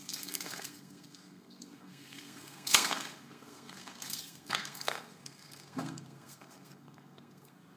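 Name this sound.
hairbands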